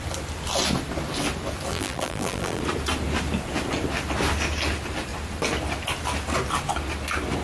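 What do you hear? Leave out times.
Close, quiet chewing and mouth sounds of a man eating, with scattered clicks and taps of chopsticks and a spoon against the food containers.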